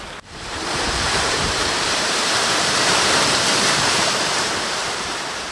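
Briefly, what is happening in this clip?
Ocean surf breaking and washing over coastal rocks, with wind on the microphone.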